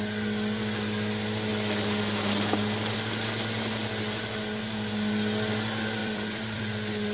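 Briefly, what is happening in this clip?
Bissell Purple Helix upright vacuum cleaner running steadily over carpet into a pile of lint: a low motor hum with a thin high whine over the rush of air.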